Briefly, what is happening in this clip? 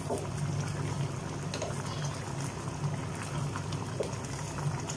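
Fish head curry with coconut milk bubbling at a simmer in a steel pot while a wooden spatula stirs it, with small soft ticks and scrapes from the spatula. The stirring keeps the coconut milk from splitting. A steady low hum runs underneath.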